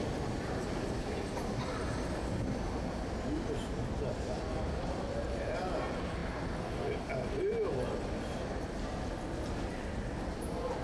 28.06.2009 16:50, ostbahnhof entry hall, coversation at the waiting room about various aspects of life (& death)